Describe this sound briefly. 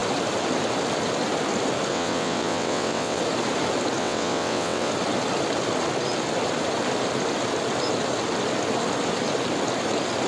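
Glacial meltwater stream running over rocks under melting ice: a steady rushing and gurgling of water.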